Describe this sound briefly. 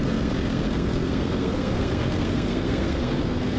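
Racing go-kart engine running hard, its pitch climbing steadily along the straights and dropping sharply into corners a few times.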